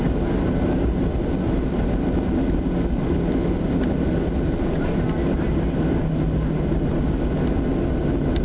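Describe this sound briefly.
Cabin noise of a Boeing 737-700 taxiing, its CFM56-7 turbofan engines running steadily: a constant loud rumble with a low hum and no spool-up.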